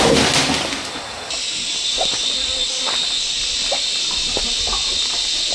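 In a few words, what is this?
plank dragging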